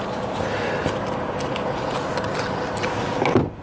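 Lorry cab door being unlatched and pulled open, with a sharp loud clunk near the end, over a steady hum with a few small clicks.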